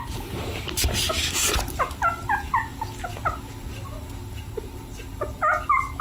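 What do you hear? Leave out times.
Newborn puppy giving faint, short high-pitched squeaks and whimpers, in three runs of several cries each.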